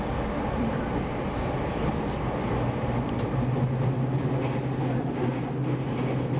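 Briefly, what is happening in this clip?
JR East E217 series electric commuter train running, heard from inside the passenger car.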